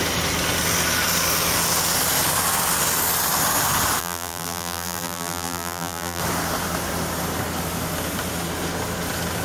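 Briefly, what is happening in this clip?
Model trains running on track.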